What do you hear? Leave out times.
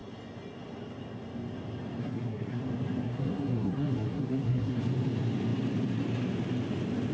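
A regional electric train passes.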